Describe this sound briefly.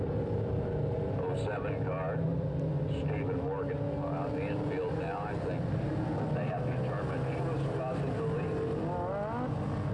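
Several motorcycle-engined dwarf race cars running laps together on a dirt oval. Their engines drone in overlapping pitches that rise and fall as the cars go round.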